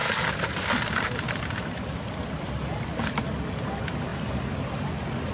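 Floodwater rushing past with wind on the microphone; in about the first second and a half a louder splashing rush as water is shaken out of a green mesh fish trap into a plastic bucket, then a few light taps.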